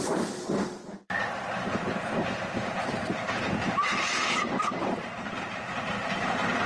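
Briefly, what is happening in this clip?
Steam locomotive starting a train.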